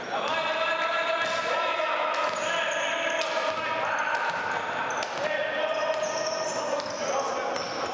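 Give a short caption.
Basketball being dribbled and bouncing on a gym floor during a game, with raised voices calling out now and then, all echoing in a large sports hall.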